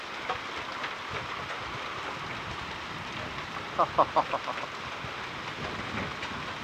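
Hard rain with gumball-sized hail: a steady hiss with scattered sharp ticks of hailstones striking. About three and a half seconds in, a quick run of about six short high-pitched chirps stands out above it.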